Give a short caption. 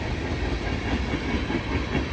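Tank cars of a long freight oil train rolling past: a steady rumble of steel wheels on rail with clickety-clack over the rail joints.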